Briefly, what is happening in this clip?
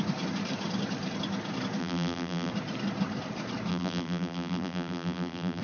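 Boat engine idling steadily.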